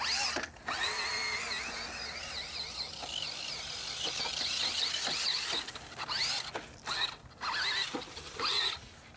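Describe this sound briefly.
Toy RC car's small electric motor whining, its pitch rising and falling as the car speeds up and slows.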